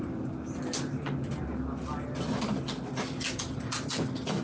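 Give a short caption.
Scattered clicks and crinkles of boxed toys and packing tape being handled as two toy sets are taped together in a plastic tub.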